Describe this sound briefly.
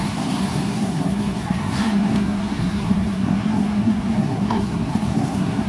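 JCB 3DX backhoe loader's diesel engine running steadily while the backhoe arm digs and swings, with a steady high tone over the engine.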